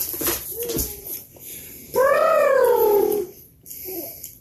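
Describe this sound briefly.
A baby vocalizing.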